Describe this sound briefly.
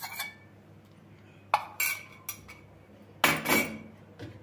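A stainless steel mixer-grinder jar and its lid being handled: a few scattered clinks and knocks.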